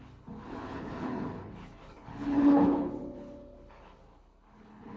contact mic on metal shelf
contact-mic, industrial, metal, scrape